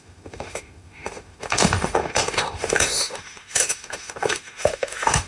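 Glossy paper sticker sheets crinkling and rustling as they are handled and flipped over a magazine page, with irregular sharp crackles, the loudest about one and a half and two and a half seconds in.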